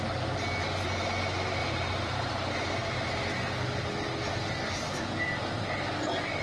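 Diesel engine of a Cockshutt 1750 pulling tractor idling steadily, with short high tones now and then over it.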